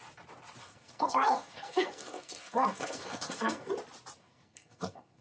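A dog making three short vocal sounds, about a second apart, with faint clicks and taps between.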